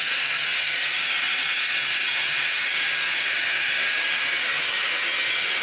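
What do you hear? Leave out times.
Electric pressure washer running steadily: a motor-and-pump hum under the continuous hiss of the water jet spraying over a motorcycle.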